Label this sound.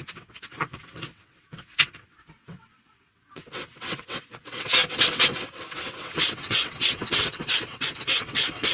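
angle grinder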